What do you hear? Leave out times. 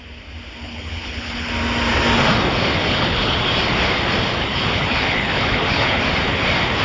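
E2-series Shinkansen train passing through a station non-stop at about 238 km/h.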